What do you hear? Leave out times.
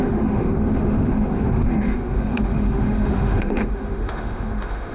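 Wind and road noise picked up by a bicycle-mounted camera while riding, with a steady low hum and a few sharp knocks.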